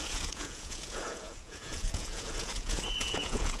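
Mountain bike descending a muddy trail: the tyres running through wet mud and the bike rattling over roots, with a low rumble and scattered clicks. About three seconds in, a brief steady high-pitched whistle sounds.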